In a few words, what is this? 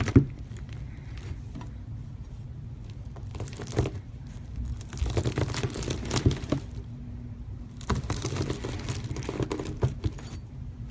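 slime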